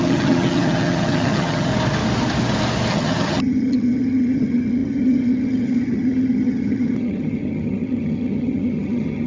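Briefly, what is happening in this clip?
Case IH combine harvester running, a dense steady machine drone with a few steady engine tones.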